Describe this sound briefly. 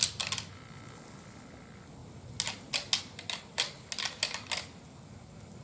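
Rattling antlers clacked together in two runs of quick, sharp clicks.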